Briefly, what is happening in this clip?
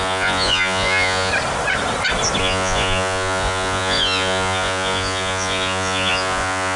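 Wild turkey hens calling faintly.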